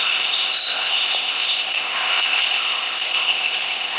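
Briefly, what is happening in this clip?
Steady high-pitched drone of insects.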